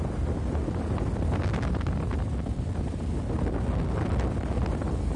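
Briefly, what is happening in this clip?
Wind buffeting the microphone on a moving motorcycle over a steady low rumble of the bike and road.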